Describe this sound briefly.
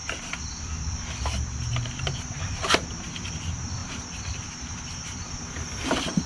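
Insects chirring steadily at a high pitch, with scattered light clicks and taps of hands and tools working on a lawn tractor engine's rocker arm.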